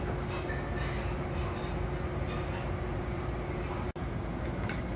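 Steady rushing noise of commercial kitchen equipment around a salamander broiler, with a faint steady hum underneath. It breaks off for an instant about four seconds in.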